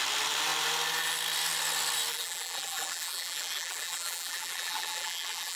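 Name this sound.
angle grinder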